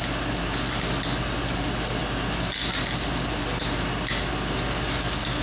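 Sparse, faint metallic clicks and taps, about half a dozen, from a dial-gauge top-dead-center indicator being handled and threaded into a spark plug hole, over a steady low hum.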